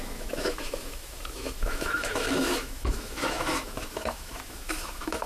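Small plastic-and-card diorama panels being handled and pressed together: faint scattered clicks and crackly rustles, with one sharper click a little under three seconds in.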